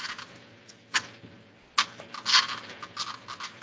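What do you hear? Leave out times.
Periodical cicada's alarm call played back from a video and picked up by the presenter's microphone.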